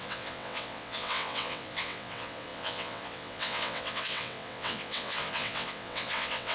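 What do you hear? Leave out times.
Typing on a computer keyboard: light, irregular key clicks, some in quick runs and others spaced apart, as a line of code is keyed in.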